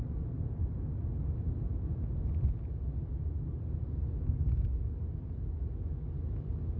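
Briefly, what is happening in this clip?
Steady engine and road rumble inside a moving car's cabin.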